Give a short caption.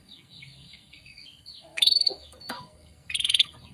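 Female domestic canary calling.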